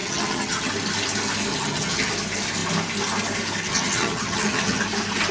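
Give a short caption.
Tap water pouring in a steady stream into a large metal dough-mixer bowl, over a steady low hum.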